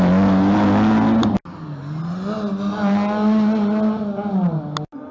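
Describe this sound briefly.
Rally car engines revving and accelerating past, loud and close, the pitch rising and falling again and again across several short clips cut one after another.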